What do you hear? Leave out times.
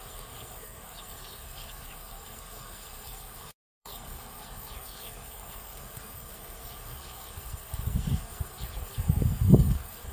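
Steady outdoor field ambience with a drone of insects and faint, scattered short chirps. Low rumbles come and go.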